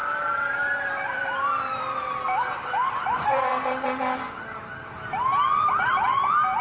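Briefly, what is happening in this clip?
Sirens of several passing fire engines sounding at once: slow rising-and-falling wails and quick repeated yelping sweeps overlap, over long siren tones that sink slowly in pitch.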